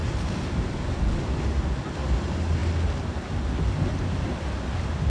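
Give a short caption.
Wind buffeting the microphone in uneven gusts, over a steady wash of sea surf.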